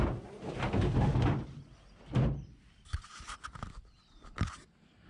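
Metal tent rods clattering as they are laid into a metal storage trunk, then the trunk's lid shut with a single loud bang about two seconds in, followed by a few lighter knocks and clicks.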